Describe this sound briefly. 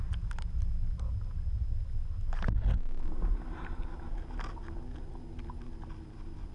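Muffled underwater water noise heard through a camera's waterproof housing: a steady low rumble.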